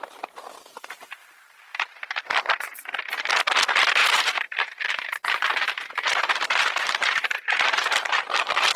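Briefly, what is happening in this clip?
Crackling, rattling rush of wind and road noise picked up by a bicycle-mounted camera while riding a folding bike.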